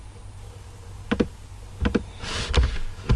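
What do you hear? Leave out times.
Computer keyboard and mouse clicks: scattered single clicks.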